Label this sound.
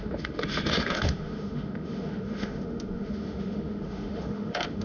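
plastic wrapper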